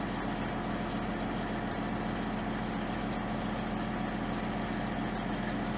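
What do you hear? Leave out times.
Caterpillar 3406 14.6-litre inline-six turbo diesel in a 1991 Peterbilt 379 dump truck, idling steadily.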